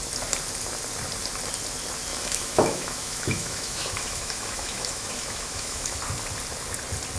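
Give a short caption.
Pinwheel samosas deep-frying in a wok of oil: a steady sizzle with fine crackling pops.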